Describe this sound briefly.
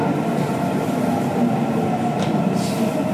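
Shinbundang Line subway train running through a tunnel, heard from inside its last car: a steady rumble with a whine that slowly falls in pitch, as when the train slows.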